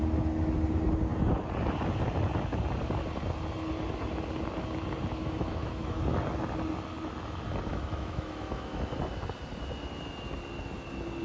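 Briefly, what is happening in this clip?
Johnboat's outboard motor running at planing speed, with the rush of its wake and wind buffeting the microphone.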